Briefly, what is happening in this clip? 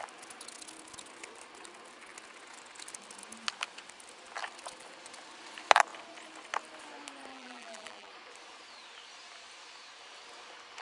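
Small metal parts of a Shimano Crane GS rear derailleur being worked with a pick and handled with gloved hands: a run of light clicks and taps.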